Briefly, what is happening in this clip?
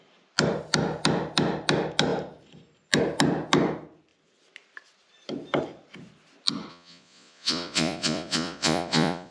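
A hammer tapping a wide flat steel blade into wood at the corner of a window rough opening, paring the wood away.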